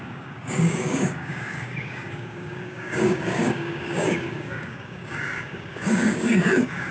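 Hand-held blade cutting through an old truck tyre, the rubber scraping and squeaking in three short, uneven strokes.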